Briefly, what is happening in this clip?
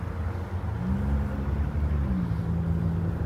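Road traffic passing.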